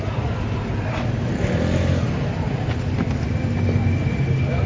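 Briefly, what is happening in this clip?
Outdoor street ambience: a steady low rumble of road traffic, with faint voices in the background.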